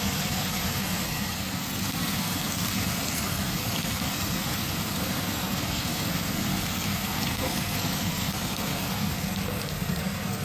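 Sliced pointed gourd (parwal) frying in a pan in a little oil, a steady crackling sizzle, with a steady low hum under it.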